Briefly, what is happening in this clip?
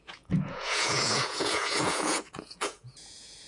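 Close-miked eating: three long, loud slurps, one of them cold naengmyeon broth sipped from a ladle, with soft chewing and small wet mouth clicks between.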